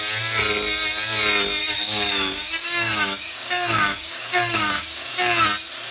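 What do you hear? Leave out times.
Cordless angle grinder fitted with an Arbortech TurboPlane carving disc, shaving a fir batten. The motor's pitch dips and recovers again and again as the blade bites into the wood, and the cutting turns choppy.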